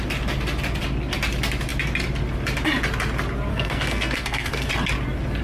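A plastic protein shaker bottle is being shaken hard. The blender ball inside rattles against the walls in a fast, irregular clatter as the powder and water mix. A steady low hum runs underneath.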